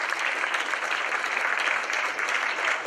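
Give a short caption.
Audience applause.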